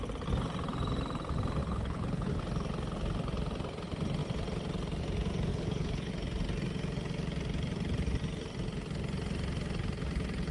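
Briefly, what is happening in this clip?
Engine of a wooden longtail boat running steadily underway, with the sound of the boat moving through the water.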